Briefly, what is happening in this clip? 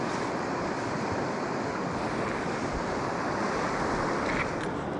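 Steady rushing of the River Dee's flowing water.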